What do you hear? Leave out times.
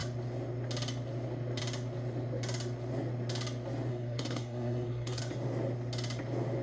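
Ammco 7-inch metal shaper running with a steady motor and drive hum.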